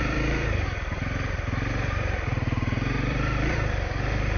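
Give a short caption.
Honda CRF250L's single-cylinder four-stroke engine running under way on a dirt road, its note shifting in steps a few times as the throttle and gears change.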